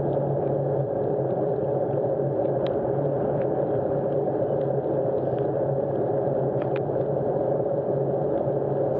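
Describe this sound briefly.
Steady vehicle drone with a constant low hum that holds the same pitch throughout, and a couple of faint clicks.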